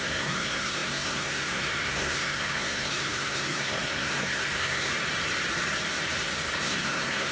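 Kitchen sink tap running steadily, hands being rinsed under the stream.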